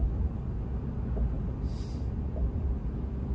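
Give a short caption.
Steady low road rumble of a truck driving at highway speed, heard from inside the cab.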